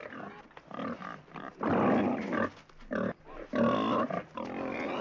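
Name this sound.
wild boar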